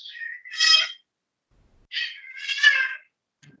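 Two high-pitched, drawn-out cries: a short one about a second in and a longer one from about two seconds in.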